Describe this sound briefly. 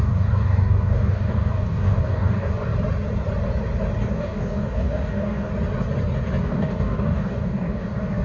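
Kansas City Southern de México freight train of empty cars rolling past over a grade crossing, with a steady rumble of wheels on the rails.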